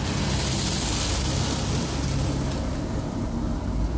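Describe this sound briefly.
Crêpe batter sizzling in a hot pan.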